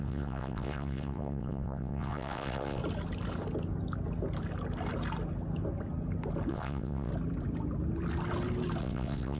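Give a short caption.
Water sloshing and splashing close to the microphone over a steady low hum.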